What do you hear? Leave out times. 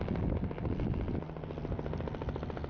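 Low-flying propeller aircraft overhead: a steady engine drone with a fast, even pulsing.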